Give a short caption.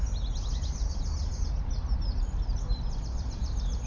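Dawn chorus of many songbirds singing at once, with overlapping high trills and repeated phrases.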